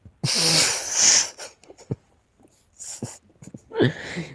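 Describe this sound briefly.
A person's wheezing, hissy bursts of breath, about a dozen of them, the later ones longer.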